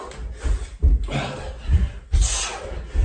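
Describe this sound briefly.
Dull thuds of feet landing on a carpeted floor during jump lunges, with hard, heavy breathing.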